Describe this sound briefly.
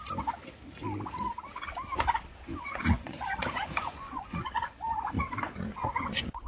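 Pigs and piglets at feed squealing and grunting: many short, wavering calls overlapping one another.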